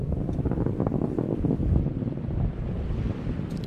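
Steady low rumbling roar of a Falcon 9 rocket's first-stage Merlin 1D engines in flight, with a faint crackle in it.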